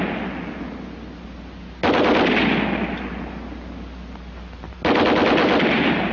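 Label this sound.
machine gun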